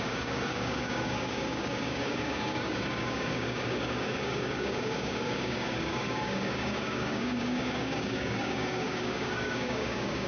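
YCM TV-158B vertical machining center running under power with its table traversing: a steady mechanical hum with faint whining tones, and one brief swell about three quarters of the way through.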